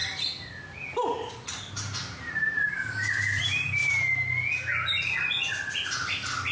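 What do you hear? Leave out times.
Caged songbirds singing a busy run of varied whistled phrases and short chirps, rising and falling in pitch.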